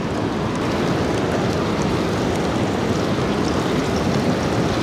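Small chunks of flounder sizzling and crackling in hot oil in a cast iron skillet, over the steady rush of river rapids.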